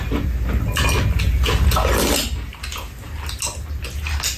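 Spoons clinking and scraping against a frying pan and bowls as fried rice is scooped up and eaten, in a string of short clinks with one longer scrape about two seconds in.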